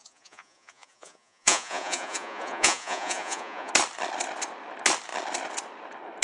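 A 12-gauge shotgun loaded with 00 buckshot fired five times, about a second apart, after a short quiet start; each loud shot is followed by echo that rolls on between shots and fades after the last.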